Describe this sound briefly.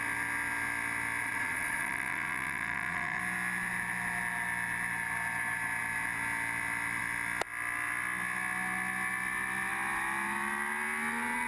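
Sport motorcycle engine running hard at speed, with heavy wind rush over the bike.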